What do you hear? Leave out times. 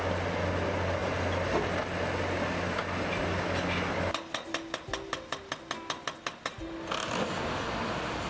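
Heavy machinery at work: a diesel engine running with a steady low hum.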